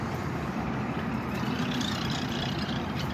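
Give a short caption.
Steady low rumble of background noise.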